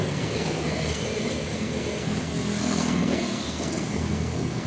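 Steady road traffic noise, swelling about three seconds in as a vehicle passes.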